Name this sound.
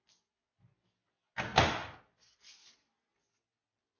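washing machine door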